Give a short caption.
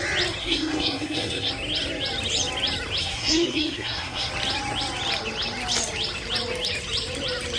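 Muscovy ducklings peeping.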